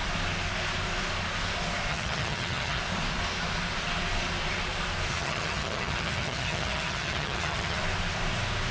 Utena, Lithuania, in the well
some partly open rainwater drainage well. small omni micropphones.
Utenos apskritis, Lietuva